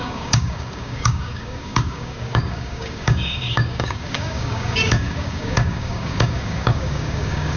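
A heavy butcher's knife chopping through goat ribs on a wooden chopping block: sharp knocks at a steady pace, about a dozen strokes, roughly one every two-thirds of a second.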